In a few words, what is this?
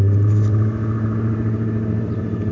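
engine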